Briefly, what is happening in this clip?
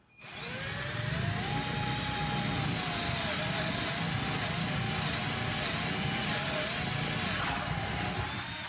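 Cordless drill with a 3/8-inch bit boring holes through the wooden wall of a beehive brood box.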